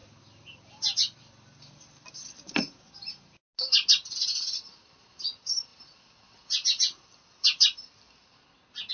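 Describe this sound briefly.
Small birds chirping in quick clusters of two or three short, high chirps, repeated throughout.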